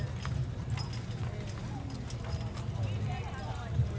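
A draft horse's hooves clip-clopping on asphalt at a walk as it pulls a carriage past. People talk in the background over a steady low hum.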